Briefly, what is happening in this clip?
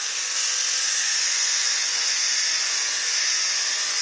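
Electric pet clippers running steadily while trimming a Yorkshire Terrier's coat: a loud, even, high-pitched buzz that never changes.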